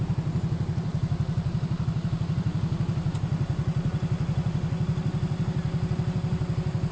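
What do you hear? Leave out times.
Motorcycle engine idling steadily, heard from close behind the rider on the pillion.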